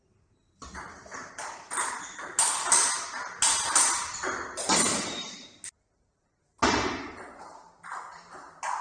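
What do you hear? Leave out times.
Table tennis rally: the ball clicking in quick alternation off the players' rubber bats and the tabletop.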